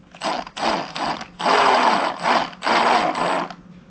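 Electric starter cranking the rebuilt 1988 Honda TRX200SX single-cylinder engine without it firing: three short bursts, then two longer cranks of about a second each, with a rising and falling whir. The engine is being turned over to check that oil reaches the top end.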